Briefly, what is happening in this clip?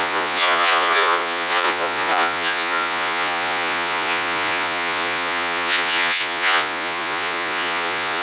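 Ramen-kitchen clatter: metal ladles, utensils and pots clinking and knocking against bowls in irregular bunches, with a little sizzling, over a steady low hum.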